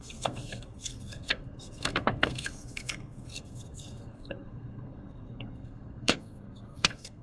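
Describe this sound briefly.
Thin clear plastic transparency sheet crinkling and crackling as it is flexed and peeled off a soft oval of polymer clay.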